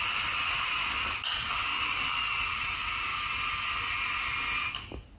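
LEGO Spike Prime robot's drive motors whirring steadily as it drives and steers, with a click about one and a half seconds in. The whirr cuts off near the end as the robot stops.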